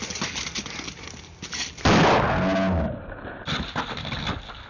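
Scuffling and knocks from a mock fistfight. About two seconds in comes a sudden, very loud, distorted crash lasting about a second.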